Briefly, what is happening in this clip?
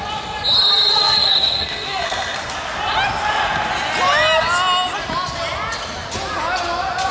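Basketball sneakers squeaking on a hardwood gym floor, many short squeaks coming and going, with a basketball bouncing. The sound echoes in a large gym hall.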